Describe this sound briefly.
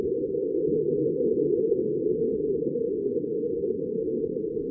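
Seismometer data of a marsquake, from NASA's InSight lander, converted into audio.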